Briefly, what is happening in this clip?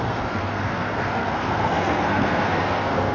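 Urban street traffic.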